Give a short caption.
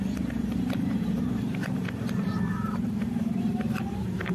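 Hard plastic toy parts clicking and tapping as they are handled and a plastic screw is worked with a plastic toy screwdriver, a few sharp clicks scattered through.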